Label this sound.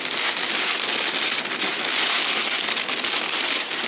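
paper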